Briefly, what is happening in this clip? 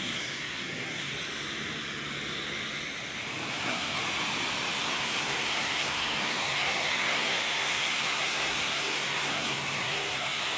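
Pressure washer lance spraying a water jet over a car's painted bodywork, rinsing off snow foam.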